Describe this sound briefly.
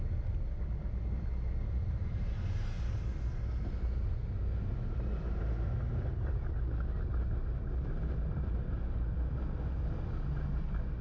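Motorcycle on the move, heard from a camera mounted on the bike: a loud, steady wind rumble on the microphone over the engine and road noise.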